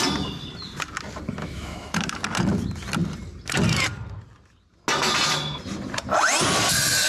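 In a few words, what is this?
track saw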